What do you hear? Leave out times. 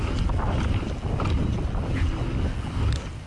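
Wind buffeting an action camera's microphone as a mountain bike is ridden along a trail, with tyre rumble and irregular sharp clicks and rattles from the bike over the bumps.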